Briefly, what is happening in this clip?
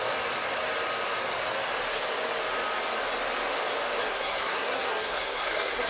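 Steady engine-room machinery noise aboard a container ship: a loud, even rushing hiss with faint steady hums that come and go.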